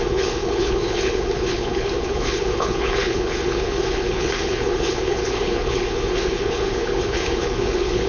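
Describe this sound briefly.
Bacon pieces frying in an enameled cast-iron Dutch oven, sizzling steadily as the fat renders.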